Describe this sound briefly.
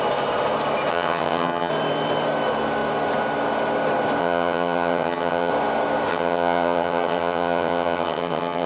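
Tractor engine running steadily under load while a Kobashi rotary tiller churns the soil behind it, a dense mechanical din over a constant engine hum.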